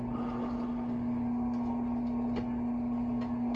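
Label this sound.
drill press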